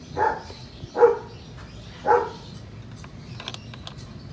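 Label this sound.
dog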